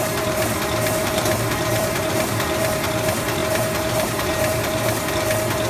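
Ryobi 524HXX sheetfed offset printing press running at speed, its feeder head lifting and feeding sheets off the pile. It makes a steady mechanical hum with a regular beat about twice a second, a press in normal production with proper sheet separation.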